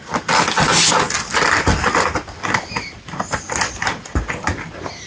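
Small plastic clicks, taps and light scrapes, scattered and irregular, as the plastic housing of a PSA COM2000 steering-column switch unit is opened and handled.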